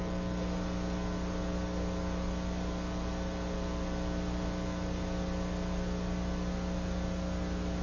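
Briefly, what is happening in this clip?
Steady low electrical hum with many faint overtones over light hiss, unchanging throughout.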